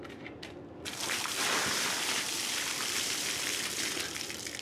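A bucket of ice water dumped over a man's head: a sudden loud gush of pouring, splattering water beginning about a second in, running on steadily and starting to ease off near the end.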